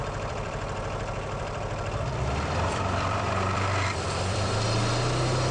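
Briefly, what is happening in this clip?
Wood-Mizer LT15 sawmill's Kohler 17 hp diesel engine running steadily.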